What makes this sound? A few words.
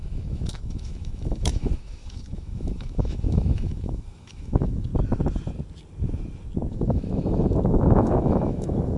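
wind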